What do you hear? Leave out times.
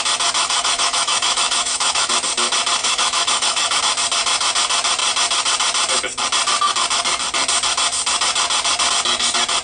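Spirit box (a radio rapidly sweeping through stations) giving out a steady hiss of static, with a few brief dropouts.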